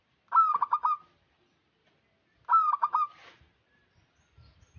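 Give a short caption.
Zebra dove (perkutut) cooing.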